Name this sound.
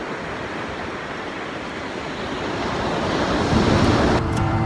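ocean surf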